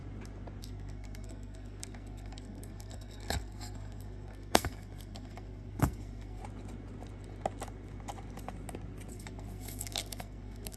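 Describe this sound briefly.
Hands unpacking a small cardboard die-cast model car box with a clear plastic insert.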